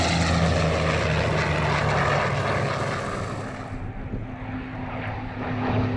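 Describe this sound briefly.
F4U-4 Corsair's 18-cylinder Pratt & Whitney R-2800 radial engine and propeller running at high power in flight, a loud, deep drone.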